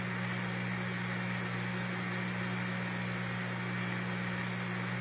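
Electric countertop blender running steadily as it blends a creamy garlic and yogurt sauce. It is switched off near the end, and the motor winds down in a falling pitch.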